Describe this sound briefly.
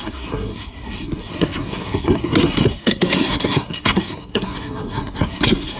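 Handling of the Smart Keyboard's cardboard box and its packaging.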